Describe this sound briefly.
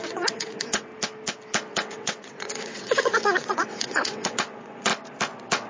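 A hammer repeatedly striking chunks of bismuth inside a plastic bag to break them up: a fast, irregular run of sharp knocks.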